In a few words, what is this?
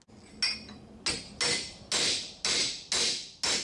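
drill press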